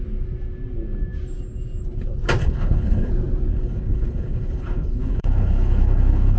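Paris Métro train running with a steady low rumble and a single sharp clack about two seconds in. About five seconds in, the sound cuts abruptly to a louder, steady low drone.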